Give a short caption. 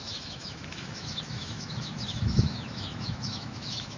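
Many small birds chirping together in a dense chorus of short, high, downward-sliding notes.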